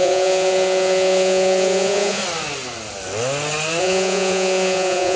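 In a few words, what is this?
chainsaw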